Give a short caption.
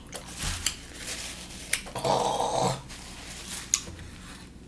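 Someone eating a pickle: crunching bites and chewing.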